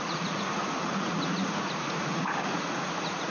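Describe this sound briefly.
Steady outdoor hiss with birds chirping.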